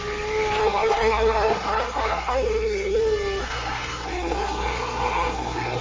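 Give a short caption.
A long canine howl.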